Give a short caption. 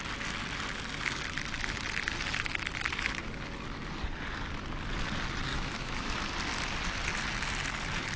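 Leather gloves rubbed and brushed together close to the microphone: a steady rustling with fine crackles.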